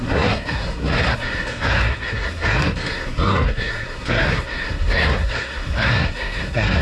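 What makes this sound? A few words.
breathing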